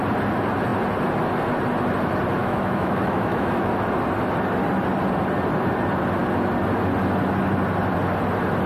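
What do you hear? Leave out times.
Steady, loud machinery noise of a ship's engine room: a constant hum with an even rush over it that does not change.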